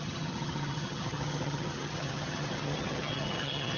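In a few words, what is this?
road traffic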